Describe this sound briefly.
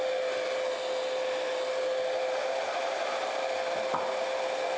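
Handheld heat gun running steadily: a constant blower whine over rushing air, heating a clutch to loosen a press-fit one-way bearing.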